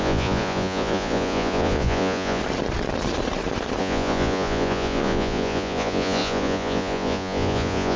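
Steady rain falling on broad taro leaves: a dense, even spread of small drop hits.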